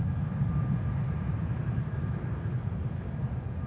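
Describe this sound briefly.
Airbus A320's IAE V2527 turbofan engine running at high power on a stationary engine run-up: a steady deep rumble with thin, steady whining tones above it.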